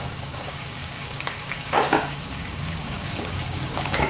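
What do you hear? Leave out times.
Sizzling in an aluminium wok as live mud crabs and tiger prawns cook, over a low steady hum. A few sharp clacks.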